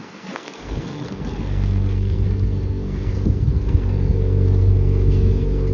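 Inline skate wheels rolling over asphalt and then a concrete sidewalk: a low, steady rumble that builds from about half a second in, with an occasional click.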